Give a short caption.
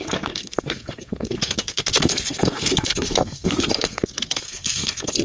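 Hands fitting small screws, wing nuts and metal connector braces onto solar panel frames.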